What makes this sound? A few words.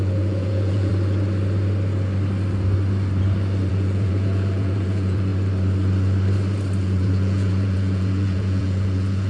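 tractor engine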